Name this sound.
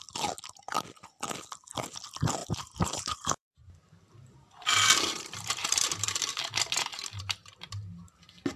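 eating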